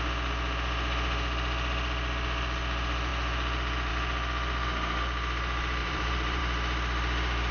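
Yacht's diesel engine running steadily, heard up close inside the engine room.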